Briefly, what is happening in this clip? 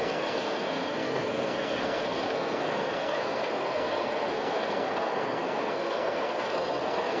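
Freight cars rolling steadily past at close range: steel wheels on rail making a continuous rumble with clicking over the rail joints.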